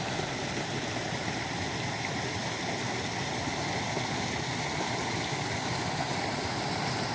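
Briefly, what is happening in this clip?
Running water rushing steadily, a constant even wash of noise with no breaks.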